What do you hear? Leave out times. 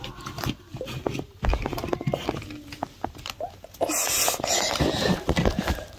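Phone handling noise: a string of sharp knocks and taps.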